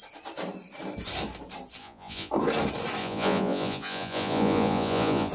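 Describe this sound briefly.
Free-improvised percussion, with wooden knocks, rubbing and scraping on drums and objects.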